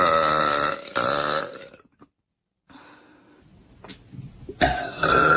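A woman's loud, pitched burps. One long burp breaks about a second in and trails off, and another burp comes near the end.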